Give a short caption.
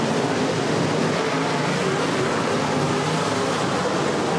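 A field of IMCA Modified dirt-track race cars running together, their loud engines blending into one steady, dense racket.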